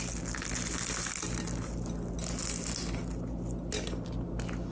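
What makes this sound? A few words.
chewing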